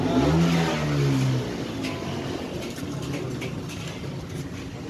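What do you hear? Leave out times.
Vehicle engines running steadily.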